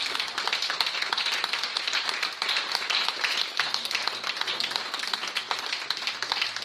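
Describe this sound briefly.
Audience applauding with many hands clapping together.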